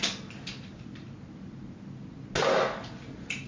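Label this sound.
airgun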